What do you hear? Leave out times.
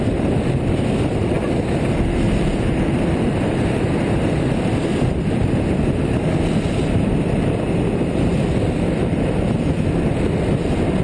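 Sport motorcycle riding at low freeway speed: steady wind rush over the microphone with the engine's low hum underneath, held at fairly even revs.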